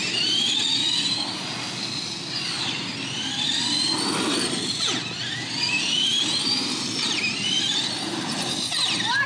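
Brushless electric motors of two Traxxas Stampede VXL RC monster trucks whining, the pitch rising and falling again and again as the trucks speed up and slow down, with a couple of sharp drops in pitch.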